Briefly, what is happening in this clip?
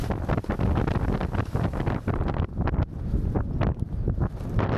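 Heavy wind buffeting the microphone of a camera carried on a galloping racehorse, with the horse's hooves thudding on turf underneath, steady throughout.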